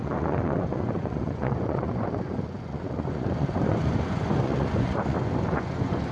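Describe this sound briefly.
Small motorcycle engine running at road speed, with wind buffeting the microphone.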